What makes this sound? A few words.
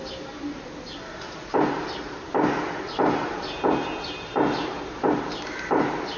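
knocks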